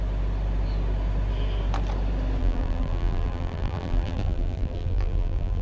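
Semi truck heard from inside the cab while cruising on a wet highway: a steady low engine drone with tyre noise, and a few faint clicks.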